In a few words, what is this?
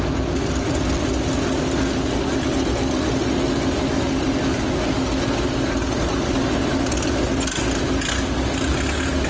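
car engine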